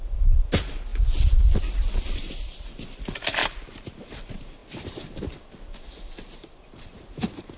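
Shooter getting down prone behind a scoped rifle on a mat in snow: a sharp knock about half a second in, a quick cluster of clicks and knocks near four seconds from gear and rifle being handled, then scattered light ticks and rustling, over a low rumble in the first half.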